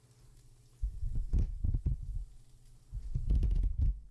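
Two loud bursts of low rumbling and rubbing noise on the camera's microphone as the camera is handled: one about a second in, the other near the end.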